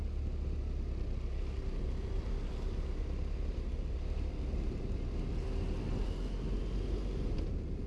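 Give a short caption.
BMW F 700 GS motorcycle's parallel-twin engine running at low town speed under steady wind rumble on the microphone, with a faint engine tone rising now and then as the throttle is worked.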